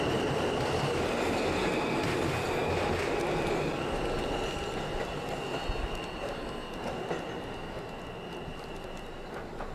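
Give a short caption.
Four-car Alstom R160A subway train rolling past and pulling away, its wheels giving a steady high-pitched squeal over the running noise.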